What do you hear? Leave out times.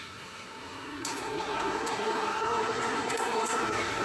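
Home-built class-D full-bridge power amplifier with an SMPS supply being switched on: a click.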